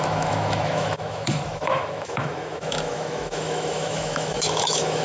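A few sharp knocks and clicks, like objects being handled and set down, over a steady low hum. The loudest comes about one and a half seconds in, and there is a quick cluster near the end.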